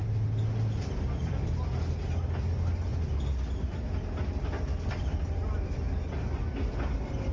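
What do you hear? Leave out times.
Volvo B7TL double-decker bus under way, its diesel engine and driveline heard from inside the lower saloon.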